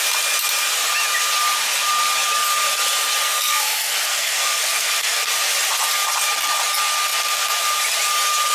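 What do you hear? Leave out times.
A steady rushing noise with a thin high whine running through it, and scattered light clicks and knocks.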